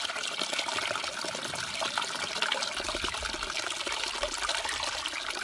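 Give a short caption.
Water trickling and pouring steadily down a small gold-prospecting sluice box lined with a green mat, while wet paydirt is fed in by hand.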